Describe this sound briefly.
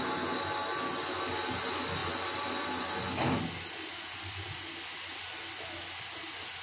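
Steam locomotive standing still with steam hissing steadily.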